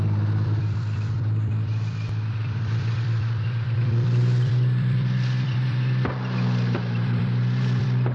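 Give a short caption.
Tank engines running with a steady low drone under rattling track and dust noise.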